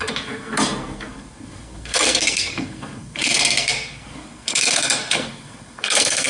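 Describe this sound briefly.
Nerrad Tools 22 mm ratchet-action copper tube cutter being worked back and forth around a copper pipe.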